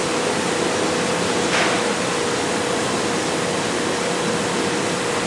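Steady industrial machinery noise on a factory floor: an even rushing with a constant hum held at one pitch.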